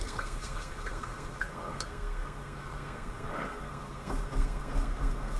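Soft, wet dabbing and stroking of acrylic paint being worked across the paper, with scattered small clicks, over a steady low electrical hum.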